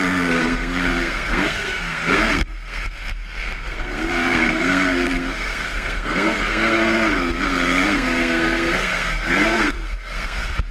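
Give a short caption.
Motocross dirt bike engine heard close up from on the bike, ridden hard: the revs climb and fall over and over as the rider accelerates, shifts and backs off.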